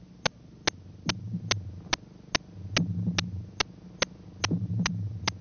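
Tense documentary underscore: a sharp tick about two and a half times a second over a low throbbing hum that swells and fades.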